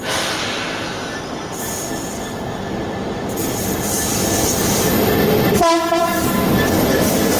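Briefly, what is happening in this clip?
A DB Schenker Class 66 diesel locomotive, its two-stroke V12 running, approaches as a light engine and sounds its horn.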